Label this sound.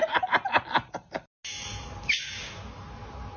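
laughter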